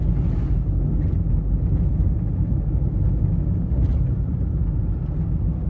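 Steady low rumble of a car being driven, heard from inside the cabin: engine, road and wind noise together.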